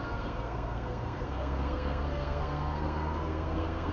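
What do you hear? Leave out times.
Car engine and road noise heard inside the cabin as the car drives through town and slows almost to a stop: a steady low hum whose lowest pitch steps up and down a couple of times.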